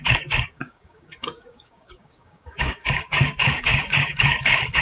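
Rapid, even ticking, about seven clicks a second, as a dubbing loop is spun up with a dubbing spinner to twist the wool roving into a dubbing brush; it stops for about two seconds partway through, then resumes.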